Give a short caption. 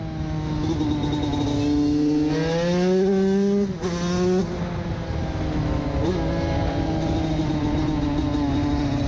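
TM SMR 125 two-stroke supermoto engine under hard acceleration.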